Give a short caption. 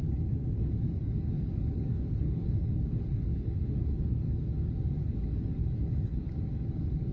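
Boeing 777 cabin noise on the ground: a loud, steady low rumble of the jet engines and wheels on the runway, with a thin steady whine above it, heard from inside the cabin.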